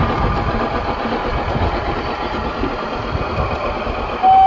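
G-scale garden-railway model train running on its track, a steady mechanical rumble with a faint tone that fades as the coaches pull away into the tunnel. Near the end a loud, steady horn tone starts suddenly.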